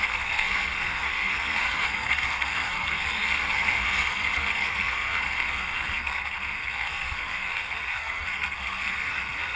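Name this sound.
wind noise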